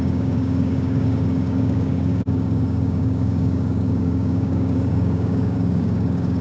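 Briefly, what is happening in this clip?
Small two-seat piston helicopter's engine and rotor running with a steady drone, heard from inside the cabin.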